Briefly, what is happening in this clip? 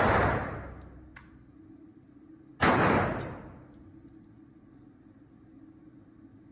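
Semi-automatic pistol firing five single shots, each ringing out in the echo of an indoor range.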